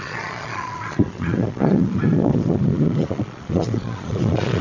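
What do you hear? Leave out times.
Roadside traffic: the engines of motorcycles and small utility vehicles running close by.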